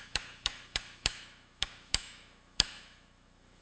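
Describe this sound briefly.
A mallet tapping the inserter of a Knee FiberTak suture anchor, driving the anchor into bone.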